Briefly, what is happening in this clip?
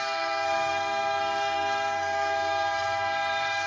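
GE C44-9W (Dash 9) diesel locomotive blowing its multi-note air horn in four long blasts, the third shorter, in the long-long-short-long pattern sounded for a grade crossing.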